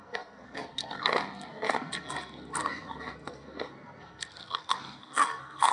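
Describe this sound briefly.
Close-miked eating: crisp, crunchy bites into raw cucumber and wet chewing, with a string of irregular crunches.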